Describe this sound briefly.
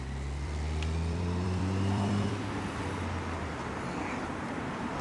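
A road vehicle passing close by.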